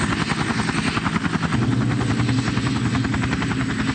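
Military helicopter in flight: a fast, even rotor-blade chop with a steady high turbine whine above it.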